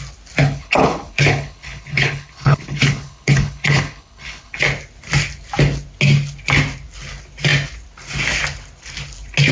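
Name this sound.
fork stirring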